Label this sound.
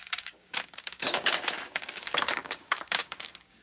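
clatter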